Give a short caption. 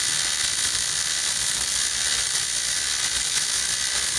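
MIG welding arc running a fillet weld with a steady crackling hiss.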